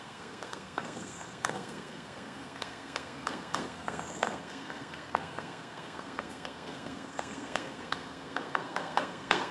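A fork stirring flour and dry seasonings in a clear plastic tub, clicking and tapping against the plastic at an irregular pace, with a quicker run of clicks near the end.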